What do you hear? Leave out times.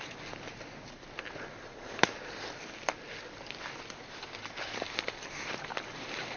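Footsteps of several people walking, a steady scuffing with a few sharp clicks scattered through it.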